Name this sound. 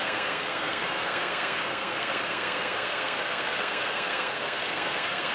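blowtorch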